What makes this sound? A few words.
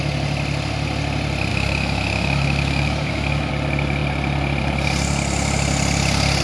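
tractor engine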